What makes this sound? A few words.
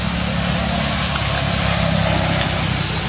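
vehicle engine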